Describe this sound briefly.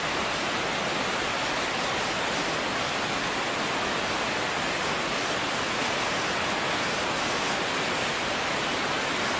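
Steady, loud rush of a waterfall close up: falling and churning white water, an even hiss across all pitches with no change in level.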